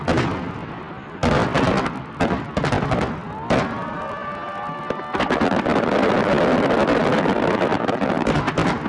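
Aerial fireworks display: a quick run of loud shell bursts, then several whistling shells rising in pitch about four seconds in, followed by a dense, continuous barrage of overlapping bursts and another sharp bang near the end.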